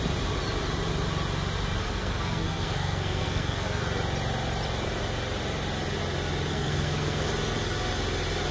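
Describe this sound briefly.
Motor vehicle engine running steadily with a low hum.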